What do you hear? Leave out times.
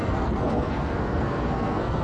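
Kintetsu Kyoto Line express train running at speed, heard from behind the driver's cab: a steady low rumble of wheels on rail and running gear, with a few faint clicks.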